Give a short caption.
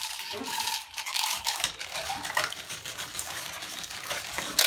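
Wind-up clockwork motor of a swimming alligator bath toy whirring with rapid, fine ticking as it paddles in shallow water.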